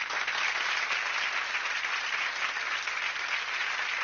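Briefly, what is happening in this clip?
Silence.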